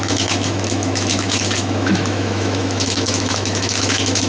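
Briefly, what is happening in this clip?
Clear plastic hard-candy wrappers being twisted open by hand: scattered small crackles and clicks, over a steady low hum.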